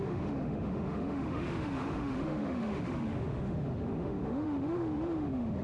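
Loud motorcycle engine running, its pitch climbing and dropping again and again as the throttle opens and closes.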